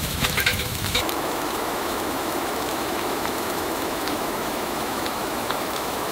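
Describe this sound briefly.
Campfire crackling.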